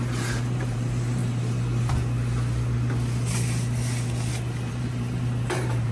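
Steady low machine hum, with two sharp knocks, one a little over one and a half seconds in and one near the end.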